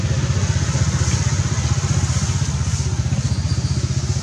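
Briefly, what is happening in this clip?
A vehicle engine running close by, a steady low drone.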